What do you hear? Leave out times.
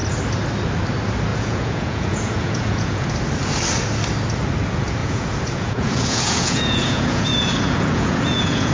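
Outdoor ambience.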